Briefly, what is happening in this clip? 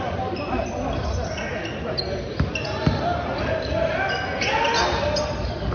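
Basketball game sound in a large gymnasium: players and spectators calling out over one another, with a basketball bouncing on the hardwood floor in sharp knocks, all echoing in the hall.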